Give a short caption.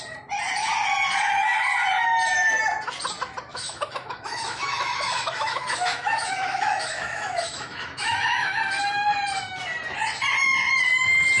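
Chickens in a cage calling again and again.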